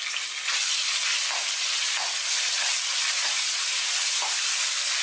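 Minced meat sizzling in hot oil in a wok, the sizzle growing louder less than a second in, while a metal ladle stirs and breaks the meat apart with soft repeated scraping.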